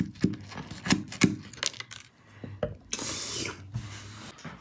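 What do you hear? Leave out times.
Serrated knife sawing through crunchy cookies, with faint repeated scrapes and crackles as the blade works back and forth and rubs the cardboard box.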